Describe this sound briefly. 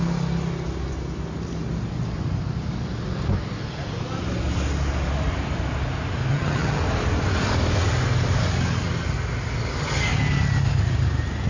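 Motor vehicle traffic: a steady low rumble of cars running and passing.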